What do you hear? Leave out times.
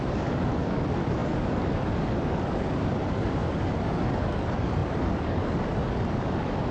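Loud, steady rushing of tsunami floodwater surging through a flooded bay.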